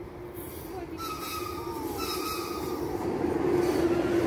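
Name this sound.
passenger train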